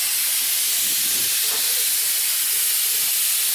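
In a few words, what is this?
steam engine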